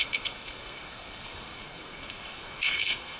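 Small handling noises of craft materials: a few light clicks and crinkles, then a sharper cluster of clicks and rustling about two and a half seconds in.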